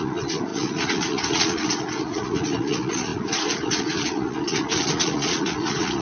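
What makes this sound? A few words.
plastic packets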